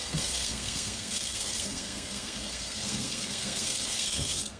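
Kitchen tap running water into a sink, a steady rush that is turned off shortly before the end.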